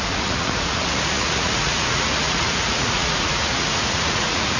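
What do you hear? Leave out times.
Steady rushing of water through a narrow shale gorge: a waterfall and its stream, running loud and even without a break.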